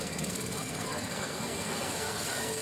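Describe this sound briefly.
Slow-moving pickup truck engine running as it passes towing a flatbed trailer, under a steady babble of crowd voices.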